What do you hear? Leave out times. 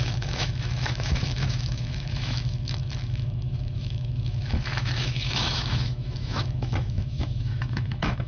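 Cellophane shrink-wrap being torn and peeled off a plastic DVD case.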